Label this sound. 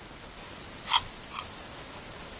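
computer mouse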